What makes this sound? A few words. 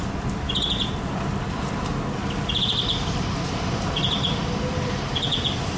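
songbird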